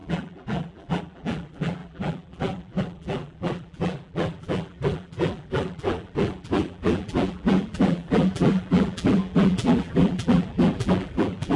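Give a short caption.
GWR Manor-class 4-6-0 No. 7822 'Foxcote Manor' pulling away under steam.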